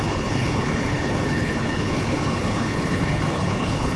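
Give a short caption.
Helicopter in flight, its engine and rotor noise steady, with a high whine held over it.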